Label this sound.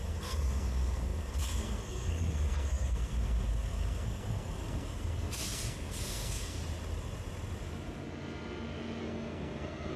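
powerboat engine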